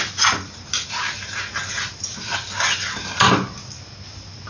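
Hands rubbing spice paste into mackerel in a steel bowl: faint wet handling and rubbing, with scattered light clicks and a sharper knock about three and a half seconds in.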